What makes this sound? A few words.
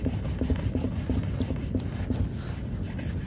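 wood rubbing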